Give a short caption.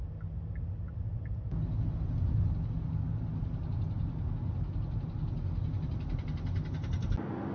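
Engine and road noise inside a moving Kia car's cabin, in slow traffic, the rumble changing abruptly several times.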